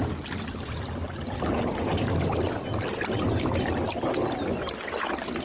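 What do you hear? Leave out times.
Shallow river water splashing and rippling around a sea kayak as it is hauled by hand over a gravel shoal, with scattered short knocks and scrapes.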